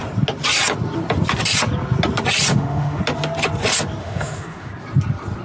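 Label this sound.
hand plane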